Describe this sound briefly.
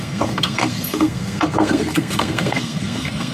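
Irregular small clicks and knocks of hands working at the air compressor's wiring, wiggling push-on wire connectors loose from the pressure switch.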